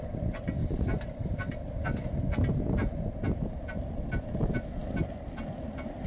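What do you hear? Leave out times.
Skateboard wheels rolling over asphalt, a continuous rumble with a steady hum and a light, regular ticking.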